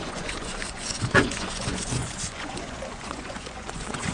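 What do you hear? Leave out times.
Long fillet knife cutting and scraping along a silver salmon's backbone and ribs, with scattered clicks and handling noises and a few louder scraping strokes.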